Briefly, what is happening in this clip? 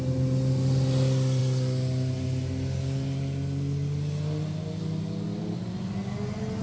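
Sport motorcycle engines riding past through a hairpin.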